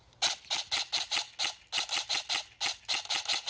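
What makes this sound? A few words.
airsoft gun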